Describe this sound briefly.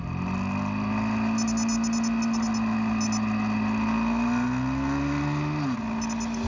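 Motorcycle engine running under way.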